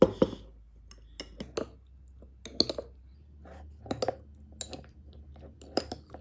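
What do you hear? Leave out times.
Metal spoon stirring yogurt and kiwi in a stemmed glass, clinking against the glass at irregular intervals.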